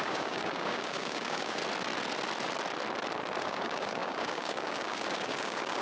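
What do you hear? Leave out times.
Steady wind and road noise from a motorcycle riding on an unpaved dirt road: wind rushing over the microphone with the gritty crackle of tyres on loose surface.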